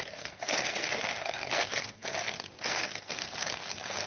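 A sheet of baking paper crinkling and rustling in gloved hands as it is pressed and folded into a metal tin to line it, an irregular crackle with a few short pauses.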